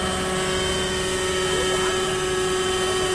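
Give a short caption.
Radio-controlled model helicopter's glow-fuel engine and rotors running steadily in flight, the pitch shifting a little as it manoeuvres.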